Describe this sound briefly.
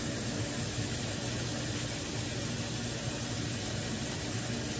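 Kitchen faucet running in a steady stream into the sink while hands are washed under it.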